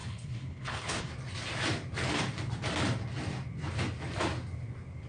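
Clear plastic bag crinkling and rustling in a series of short bursts as a prismatic lithium iron phosphate cell is handled and slid out of it, loudest about two to three seconds in.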